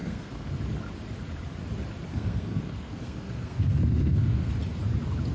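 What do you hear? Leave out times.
Thunder rolling in long low rumbles over steady rain.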